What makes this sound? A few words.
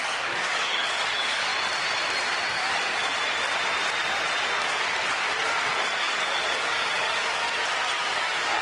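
crowd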